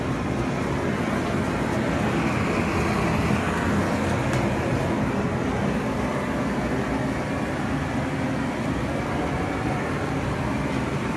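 Gas torch burning with a steady, even noise as its flame is played over a pig's hide to singe off the hair.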